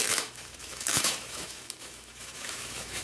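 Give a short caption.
Bubble wrap and plastic packaging crinkling and rustling as they are handled and pulled open, in irregular bursts.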